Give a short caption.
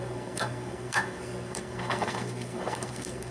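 Glittery slime, clear slime tinted with green eyeshadow, being poked, pressed and folded by hand, giving sharp sticky clicks and small air-bubble pops.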